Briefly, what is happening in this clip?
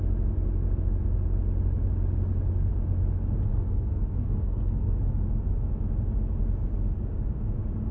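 Car driving on a paved road, heard from inside the cabin: a steady low rumble of engine and tyre noise.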